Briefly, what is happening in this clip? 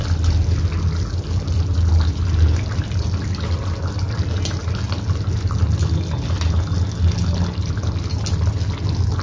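Thick curry simmering in a pan, bubbling softly over a steady low hum, with occasional small clicks and plops as fried cauliflower koftas are set into it.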